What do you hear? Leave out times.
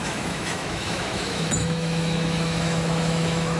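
Injection moulding machine running, a steady mechanical hum and hiss.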